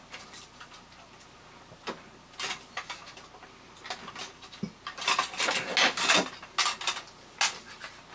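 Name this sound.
toy robot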